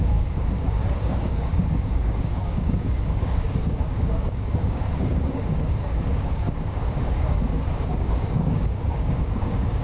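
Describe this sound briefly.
Express train running at speed, heard inside a passenger coach with its windows open: a steady rumble of the wheels on the track.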